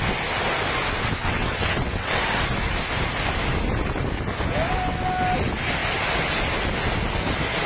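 Storm wind gusting hard against the microphone: a loud, unbroken rush of wind noise.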